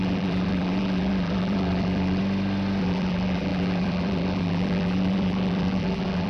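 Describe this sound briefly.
1995 John Deere 14SE walk-behind mower engine running loud and steady at a constant pitch while it is pushed over the lawn cutting grass.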